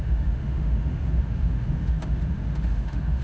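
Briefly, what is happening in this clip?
Steady low rumble of a car's engine and tyres heard from inside the moving car.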